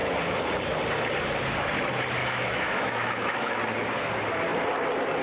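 Twin piston engines of a de Havilland Mosquito droning steadily as it banks through a display pass overhead.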